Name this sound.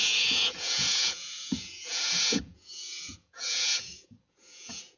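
barn owl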